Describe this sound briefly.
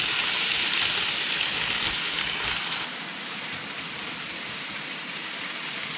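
N gauge model trains (a Microace 811 series and a KATO 885 series) running on the layout's track: a steady rattling hiss of small metal wheels on the rails.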